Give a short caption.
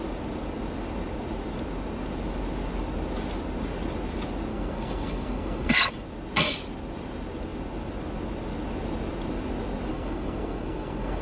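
Autorack freight cars rolling past: a steady rumble of steel wheels on rail.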